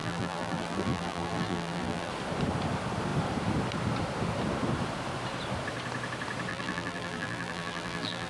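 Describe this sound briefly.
Outdoor ambience picked up by a camcorder microphone.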